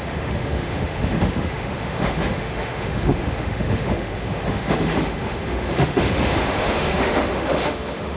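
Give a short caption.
Sagano trolley sightseeing train running along the track, heard from on board: a steady rumble from the carriages, with irregular clacks of the wheels over the rail.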